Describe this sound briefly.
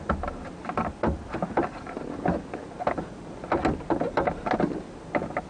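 Irregular clicks, taps and knocks of hands and tools working on the 1991 Miata's plastic gauge cluster cover as it is pried and worked loose from the dashboard.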